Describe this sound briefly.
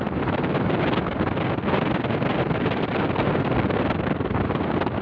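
Steady wind buffeting the microphone of a motorcycle rider's helmet camera while riding, over the motorcycle's running and road noise.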